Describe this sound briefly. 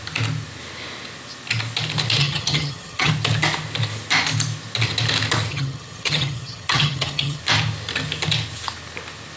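Computer keyboard typing in irregular runs of quick keystrokes, with a couple of brief pauses.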